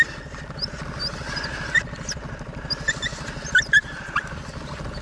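Small birds chirping in many short, high calls over a steady low rumble.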